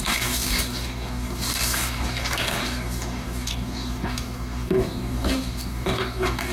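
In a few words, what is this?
liquid pouring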